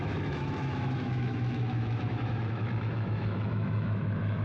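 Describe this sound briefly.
Hispano Buchon fighters' Rolls-Royce Merlin V12 engines droning steadily overhead.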